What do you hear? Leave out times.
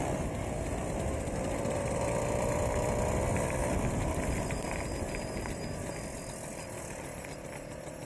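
Moped engine running under way, heard through the camera's built-in microphone.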